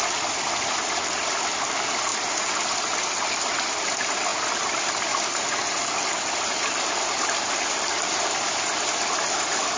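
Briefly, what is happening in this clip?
Steady rain falling on an asphalt-shingle roof and gutter, a continuous even hiss, with a few sharp taps of single drops.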